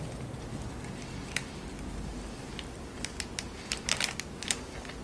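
Small, sharp metal clicks and taps from a Kagen ring roller's mandrel and mechanism being handled as the threaded mandrel is screwed in by hand. A few isolated clicks, then a quick cluster of them about three to five seconds in.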